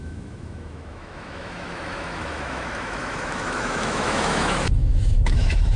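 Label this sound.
toaster, car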